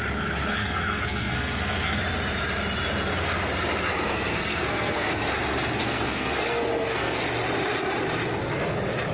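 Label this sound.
military aircraft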